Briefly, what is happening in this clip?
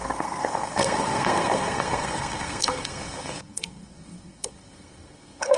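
A stock sauce boiling hard in a stainless steel saucepan as it reduces, bubbling and popping.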